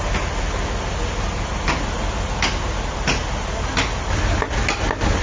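Steady running noise of sawmill machinery with a low hum, broken by several sharp knocks, about one every two-thirds of a second from one and a half to three and a half seconds in, and more irregular knocks near the end.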